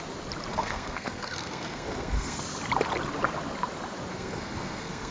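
Steady water and wind noise on the microphone, with a few light knocks and clicks about a second in and again about three seconds in.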